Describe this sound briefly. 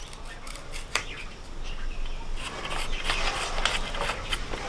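Repeated crisp cutting clicks of a knife slicing through raw green mango, the pieces cut in the hand against a curved blade. Birds chirp in the background.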